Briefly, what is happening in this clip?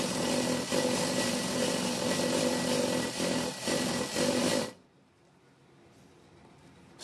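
Electric sewing machine running fast while stitching: a steady motor hum with the rapid clatter of the needle.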